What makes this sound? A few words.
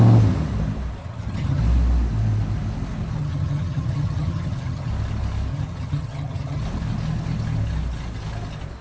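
car exhaust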